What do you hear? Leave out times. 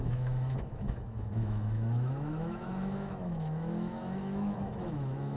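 Rally car's engine heard from inside the cabin under hard acceleration.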